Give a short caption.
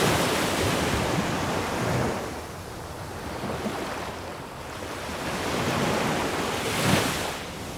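Small waves breaking and washing up a sandy beach close to the microphone.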